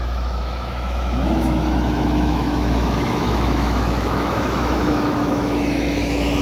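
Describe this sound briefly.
Volvo semi-truck tractor hauling a refrigerated trailer, its diesel engine running as it drives slowly past and turns, with wind rumbling on the microphone.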